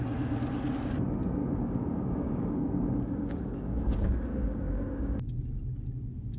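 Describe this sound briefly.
Steady road and engine rumble inside a moving pickup truck's cabin, in several short clips cut together.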